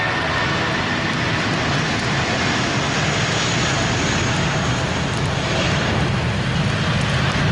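Airbus A320's twin jet engines at takeoff thrust as it accelerates down a wet runway: a loud, steady rush.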